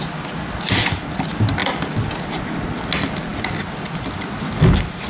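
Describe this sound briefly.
Small plastic clicks and taps as wiring connectors are worked loose from the plastic back plate of a side-mirror glass.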